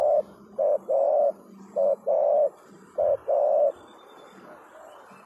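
Spotted dove cooing: four phrases, each a short note followed by a longer one, about a second apart, stopping about three and a half seconds in.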